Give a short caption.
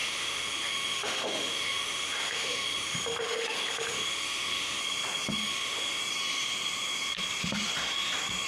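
Scattered light knocks, clicks and scrapes as a wooden board and small tools are handled, over a steady high hiss with a few constant high tones.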